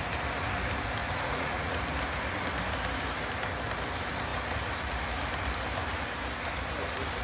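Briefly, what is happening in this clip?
Model freight train rolling past on the layout's track: a steady rushing rattle of wheels on rail.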